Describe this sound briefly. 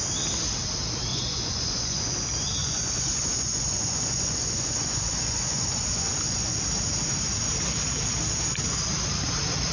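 A steady, shrill chorus of insects, several high tones layered together, swelling and easing off a few times.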